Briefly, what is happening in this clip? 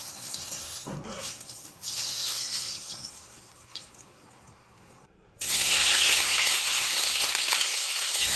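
Eggplant slices frying in hot oil in a pan: a steady sizzle with a few light knocks.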